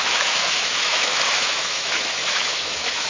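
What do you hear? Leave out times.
Viscous, gel-thickened copper sulphate foot-bath solution pouring in a steady stream from a tipped plastic drum into a shallow foot bath, splashing as it lands.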